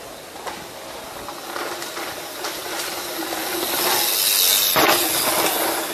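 A mountain bike coming down the dirt trail and passing close by: tyre noise on the dirt growing louder to about five seconds in, with a sharp clack as it goes past, then fading.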